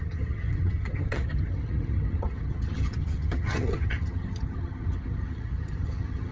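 Screwdriver working a laptop hinge screw: a few small clicks and a short scrape of metal and plastic, over a low rumble.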